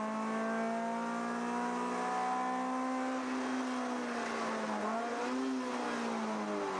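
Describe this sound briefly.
Honda Integra DC2's four-cylinder engine heard from inside the cabin, running at high revs on track with slow rises and falls in pitch.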